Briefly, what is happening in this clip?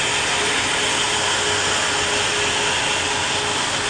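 Steady engine-room machinery noise: an even rushing hum with a faint steady tone, no distinct clicks or knocks.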